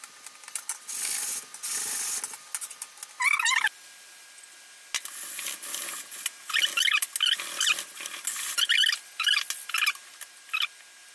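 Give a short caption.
Wet sponge scrubbing a rusty chrome-plated metal trim piece soaked in cola.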